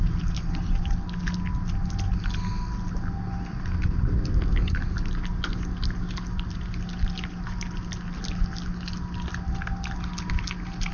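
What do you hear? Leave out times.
Shiba Inus crunching and chewing crispy chicken-breast jerky, with many short, irregular crunches throughout.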